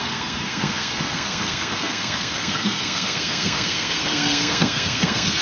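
Small steam tank locomotive pulling coaches into a station, its steam hissing over the rumble of the train on the rails. A short steady tone sounds a little after three and a half seconds in.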